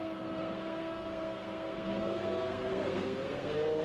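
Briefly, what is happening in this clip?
Crane winch motor whining steadily as it lowers a bathyscaphe on its cable.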